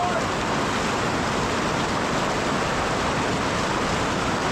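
Steady rush of flowing water, like a stream running close by.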